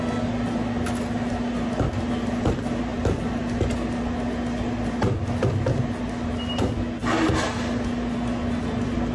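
A metal spoon and plastic cups knocking and tapping as granola and berries are spooned onto yogurt parfaits: about nine sharp knocks between about two and seven seconds in, over a steady low hum.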